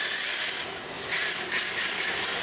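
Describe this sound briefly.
Hard drift tyres of a 3Racing Sakura D4 1/10 RC drift car scraping across a smooth painted floor as it slides, a steady hissy rasp. It drops away briefly a couple of times.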